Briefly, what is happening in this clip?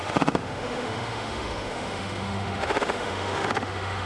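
Several bursts of rapid rattling fire from Nerf foam-ball blasters, ringing in a large empty hall over a steady low hum.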